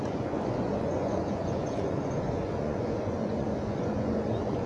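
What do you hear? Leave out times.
Steady low rushing outdoor background noise with no distinct events.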